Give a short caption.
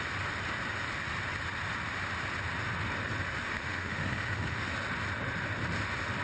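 Loud, steady rush of freefall wind buffeting a skydiver's camera microphone.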